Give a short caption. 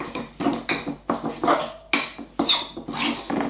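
Cutlery mashing softened butter and cinnamon in a bowl.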